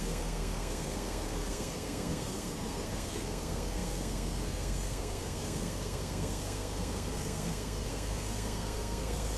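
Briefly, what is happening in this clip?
Truck engine running as the truck drives slowly, heard from inside the cab, over a steady hiss.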